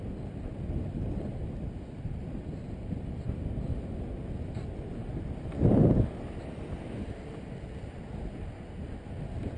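Wind rushing over an action camera's microphone on a moving road bike, a steady low rumble with one short, louder gust about six seconds in.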